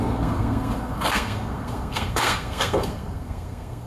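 An aluminium cabinet hardware jig being handled and set onto a wooden cabinet door: several light knocks and clacks, the loudest about two and a half seconds in.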